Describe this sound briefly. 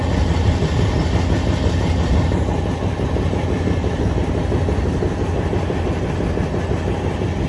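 Moving passenger train heard from on board: a steady rumble of wheels on the track, with clickety-clack from the rail joints.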